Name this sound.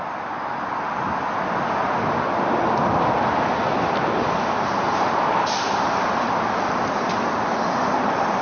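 traffic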